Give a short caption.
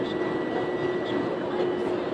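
Steady hum and rush of a stationary electric regional train at the platform, with a faint high whine held throughout.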